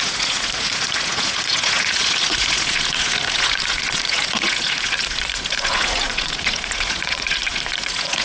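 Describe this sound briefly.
Breaded crappie fillets sizzling and crackling in hot vegetable oil in a frying pan, with sharp clicks of a fork against the pan as they are lifted out.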